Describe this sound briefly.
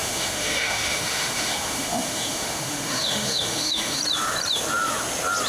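Wild birds calling.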